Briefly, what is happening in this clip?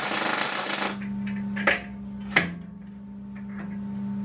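MIG welder laying a weld on steel.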